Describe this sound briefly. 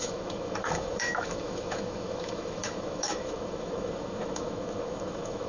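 A cooking spoon knocking and scraping against a stainless steel pot as chicken wings are stirred in soy sauce and water: about seven light, separate clicks over a faint steady hum.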